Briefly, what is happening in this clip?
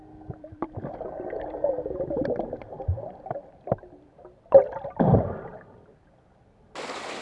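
Underwater bubbling and gurgling with scattered clicks and knocks, heard through a camera underwater.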